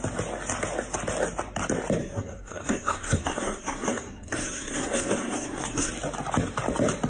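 A utensil knocking and scraping against the sides of a plastic mixing bowl, in quick irregular taps, as butter and sugar are creamed together by hand.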